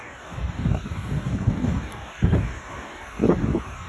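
Wind buffeting a phone microphone: an uneven low rumble in gusts, with two stronger gusts in the second half.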